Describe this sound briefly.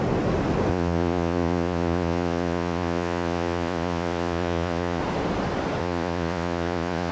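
Ocean surf breaking and washing up a beach: a steady rushing that swells and eases as the waves come in.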